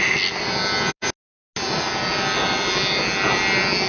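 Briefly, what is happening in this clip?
Electric hair clipper running with a steady buzz while shaving a head.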